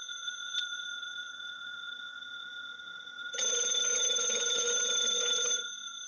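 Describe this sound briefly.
Western Electric bell box's twin gongs ringing, driven by a telephone test set on its low ring setting.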